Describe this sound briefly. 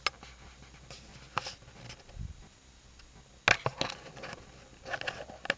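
Clicks, knocks and rustling of a camera being handled and repositioned.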